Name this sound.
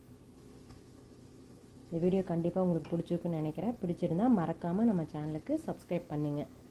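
frying food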